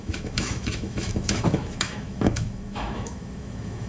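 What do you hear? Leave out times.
Scattered clicks and light knocks of small laptop parts, such as a screw, being picked up and handled on a tabletop, over a steady low hum.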